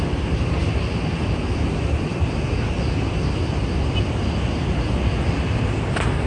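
Steady low rumble of wind buffeting the microphone on an open high-rise terrace, with one short sharp click about six seconds in.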